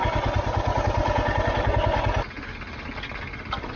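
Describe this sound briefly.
Royal Enfield Himalayan's single-cylinder engine running at low revs as the bike creeps up and stops.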